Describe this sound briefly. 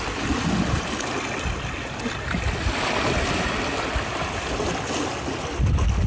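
Small waves lapping and washing around rocks at the water's edge, a steady low splashing with small scattered ticks.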